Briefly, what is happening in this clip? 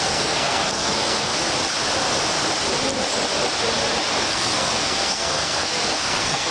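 Steady rushing water noise from swimmers splashing through front crawl in a pool.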